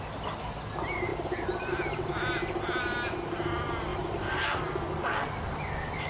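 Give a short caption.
Wild koalas scuffling in a eucalyptus tree: repeated short, harsh squeals from the female as she fights off the male, with wavering bird calls in the background.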